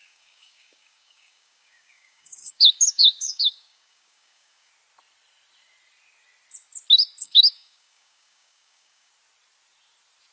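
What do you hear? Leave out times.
Sedge warbler singing.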